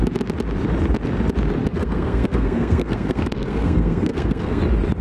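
Fireworks going off in quick succession: a dense run of sharp bangs and crackles over a heavy, continuous low rumble of wind on the microphone.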